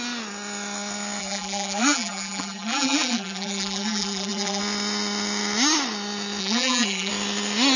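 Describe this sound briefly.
Traxxas Jato 3.3 radio-controlled truck's two-stroke nitro engine idling and revving over and over, its pitch swooping up and falling back as the truck accelerates and slows.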